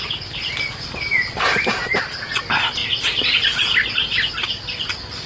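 Tropical forest ambience: a steady high insect drone, a bird's short whistled call repeating every second or two, and a run of rapid, high chattering calls in the middle.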